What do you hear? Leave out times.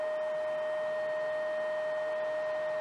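Two-tone siren activation signal.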